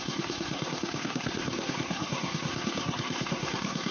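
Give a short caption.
Single-cylinder diesel engine of a walking hand tractor running steadily under load while it ploughs a deep, muddy rice paddy, with a fast, even beat of firing strokes.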